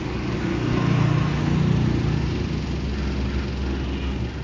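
Low rumble of a passing motor vehicle in the background, loudest about a second in and then easing off.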